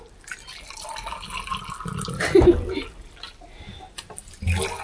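Liquid splashing and trickling, with one brief louder sound about halfway through.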